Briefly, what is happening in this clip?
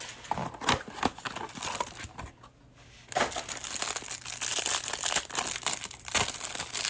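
Plastic wrapping of a trading-card hanger box crinkling and tearing as it is opened by hand, in two long stretches of crinkling with a short lull between them.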